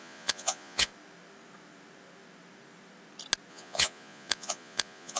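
Computer mouse clicking: three clicks about half a second in, then a quicker run of about eight clicks from about three and a half seconds in, over a low steady hiss.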